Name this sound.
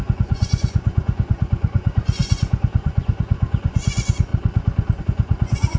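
motorcycle engine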